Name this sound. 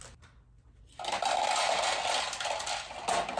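fidget toys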